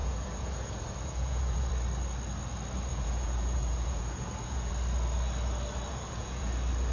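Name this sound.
insects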